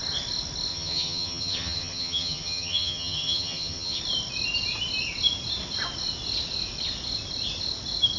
Zhonggua Rd., Puli Township 南投縣 - Insects and Bird sounds
Insects sounds, Bird sounds
Zoom H2n MS+ XY
13 July, ~05:00